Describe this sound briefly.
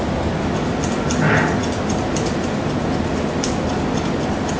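Grooming scissors snipping through a Pomeranian's fluffy coat: faint, crisp snips at an irregular pace.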